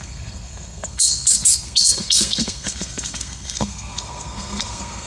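Infant macaque crying in a quick run of short, high-pitched shrieks, about six of them, then a few fainter squeaks: distress calls from a baby being handled roughly by its mother.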